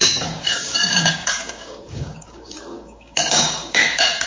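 Metal utensils clinking and scraping against ceramic dishes: a fork on a plate and serving tongs against a bowl while salad is served. The clinks come in two bunches, one just after the start and another about three and a half seconds in.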